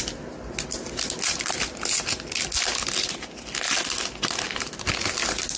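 Foil wrapper of a Pokémon booster pack being torn open and crinkled by hand, with irregular crackles as the wrapper is pulled apart to get at the cards.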